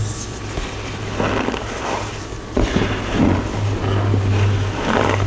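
Hands pressing and crushing loose, powdery gym chalk, with soft crunching pushes every second or two and one sharp knock about three seconds in, over a steady low hum.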